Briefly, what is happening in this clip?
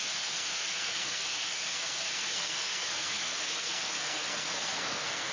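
LMS Coronation-class Pacific steam locomotive 6233 Duchess of Sutherland hissing steam.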